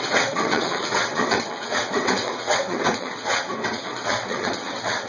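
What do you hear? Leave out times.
Superior gas engine running under load, driving a rod-line pumping power: a quick, somewhat uneven train of knocks and clanks.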